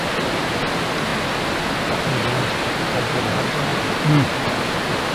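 Steady rush of a shallow bush stream running over stones.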